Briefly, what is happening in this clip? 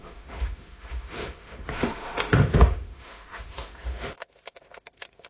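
Bread dough being kneaded by hand in a mixing bowl.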